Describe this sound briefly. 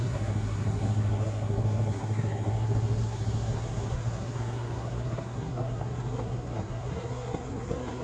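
WDP4 diesel locomotive's 16-cylinder two-stroke EMD engine pulling hard as the train accelerates out of the station, a deep steady drone with a high whine that climbs slowly in pitch. The coaches follow, their wheels clattering over the rail joints as the sound fades gradually.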